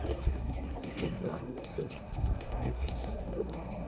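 Climbing hardware (carabiners and quickdraws) clinking lightly in short, scattered metallic clicks, under faint, indistinct voices.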